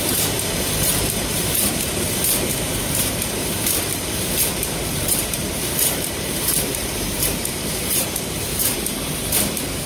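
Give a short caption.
Automatic disposable-cutlery packing machine running steadily.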